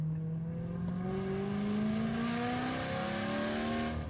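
BMW E92 M3's 4.0-litre V8 through a valved IPE exhaust, heard from inside the cabin, accelerating hard: the engine note climbs steadily in pitch and grows raspier, then drops away briefly near the end.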